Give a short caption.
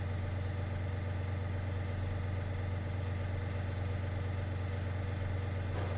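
A building ventilation system's fan running: a steady low hum with several held tones, speeding up a little and rising slightly in pitch.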